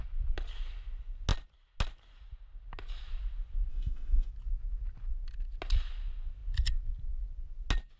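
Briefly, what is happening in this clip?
A Glock 43 9 mm subcompact pistol being fired in a timed stage.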